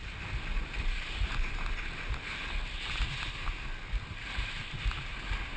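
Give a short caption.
Skis hissing and scraping over snow during a descent, with wind buffeting the microphone in uneven low thumps.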